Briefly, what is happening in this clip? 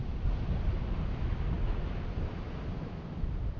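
Ocean surf breaking and washing into limestone cliffs and rock inlets, a continuous churning rush with a heavy low rumble, with wind buffeting the microphone.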